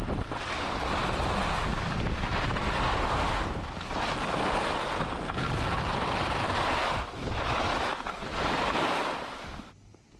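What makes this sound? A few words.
skiing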